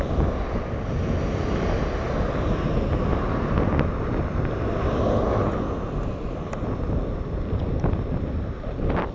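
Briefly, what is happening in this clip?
Wind buffeting the microphone of a camera on a moving road bike, a steady low rush.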